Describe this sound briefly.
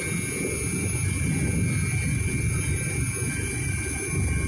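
Helicopter turbine engines and rotor heard from inside the cabin, just after landing.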